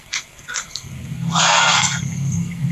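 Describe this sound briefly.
Small clicks and taps as ribbon-cable connectors are pressed onto a MacBook Air logic board with fingers and a plastic spudger.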